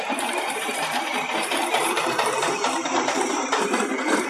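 Tractor-mounted chain trencher digging through stony soil: a steady, rapid mechanical clatter of the cutting chain and the tractor's engine.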